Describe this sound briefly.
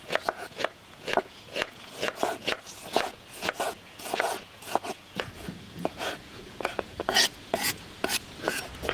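Tramontina chef's knife finely chopping onions and tomatoes on a wooden cutting board.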